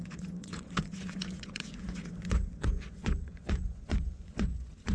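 A wooden-handled hammer driving a nail on an asphalt-shingle roof. There is one light tap about a second in, then from about halfway through a steady run of about seven sharp strikes, two to three a second.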